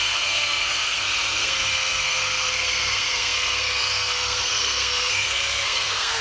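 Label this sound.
grinder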